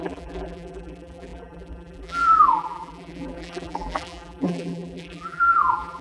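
Two whistled notes about three seconds apart, each held high and then sliding down, with a few soft clicks and knocks in between.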